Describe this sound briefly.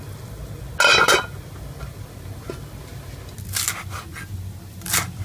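Kitchen knife chopping green onions on a bamboo cutting board.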